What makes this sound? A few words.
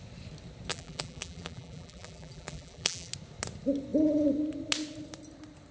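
owl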